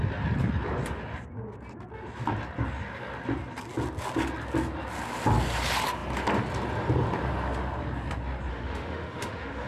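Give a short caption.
Hand work on a building site: repeated scraping and rubbing strokes, broken by a few sharp knocks.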